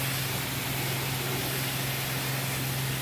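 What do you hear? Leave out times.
High-pressure water jet from a self-service car wash lance spraying steadily, rinsing a car, with a steady low hum underneath.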